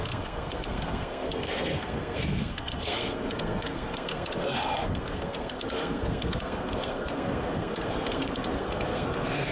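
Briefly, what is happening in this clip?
Steady wind rush on the microphone from a bicycle riding along a road, with motor traffic passing.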